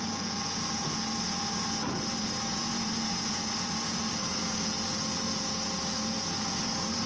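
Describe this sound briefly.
Vermeer D80x100 horizontal directional drill running steadily under load, its diesel engine and hydraulic drive giving a constant hum with a steady whine over it, as the carriage rotates and pushes the drill pipe.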